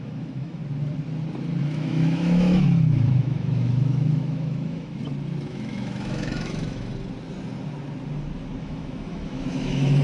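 Street traffic in a slow queue: vehicle engines running, with a nearby engine revving up and passing about two and a half seconds in, its pitch rising then falling, and a shorter swell near the end.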